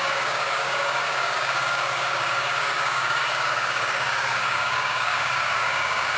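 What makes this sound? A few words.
motorcycle engine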